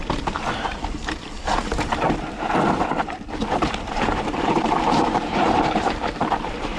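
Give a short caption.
Forme electric mountain bike running down a dirt trail: knobby Nobby Nic tyres rolling over the ground, with frequent knocks and rattles from the bike over rough ground and low wind rumble on the action camera.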